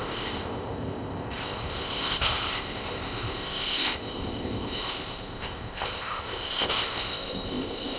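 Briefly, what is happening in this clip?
Amtrak California passenger cars of a San Joaquin train rolling past, with high-pitched wheel-on-rail noise over a low steady rumble.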